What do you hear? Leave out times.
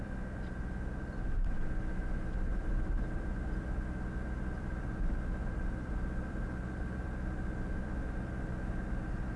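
Car driving at motorway speed, heard from inside the cabin.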